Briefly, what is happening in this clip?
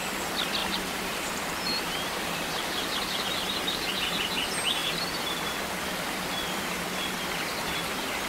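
Nature-sound bed.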